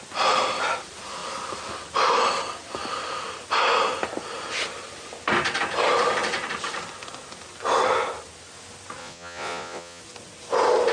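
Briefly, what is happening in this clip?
A man breathing hard and unevenly.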